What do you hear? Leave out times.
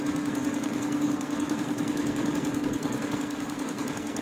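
Multi-head Shengming embroidery machine running, its needles stitching in a rapid, steady mechanical clatter.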